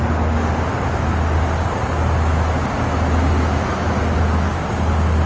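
A steady low hum with an even hiss of background noise and no distinct events.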